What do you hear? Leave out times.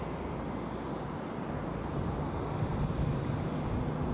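An Airbus A350's two turbofan engines at takeoff thrust as the jet rolls down the runway and lifts off: a steady, continuous jet roar.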